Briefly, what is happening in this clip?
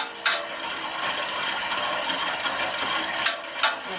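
Spinning bike's flywheel and drivetrain whirring steadily as it is pedalled at an easy rest pace, with a few sharp clicks from the mechanism.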